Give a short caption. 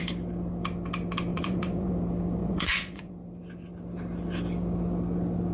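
Heckler & Koch P8A1 pistol's action being worked by hand.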